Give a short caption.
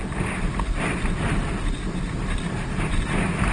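A ridden horse's hooves thudding irregularly on grass.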